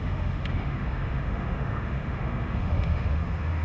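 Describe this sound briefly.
Outdoor ambience: a steady low rumble with faint, indistinct voices in the distance.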